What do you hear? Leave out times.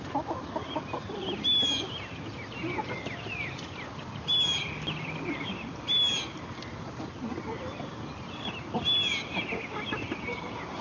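A flock of hens clucking softly as they feed.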